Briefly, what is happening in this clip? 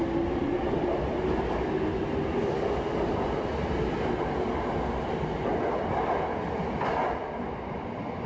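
Yokohama Municipal Subway 3000A-series electric train pulling away from the platform: the inverter motor whine rises through several stepped tones as it gathers speed, over the rumble of the cars rolling past on the rails.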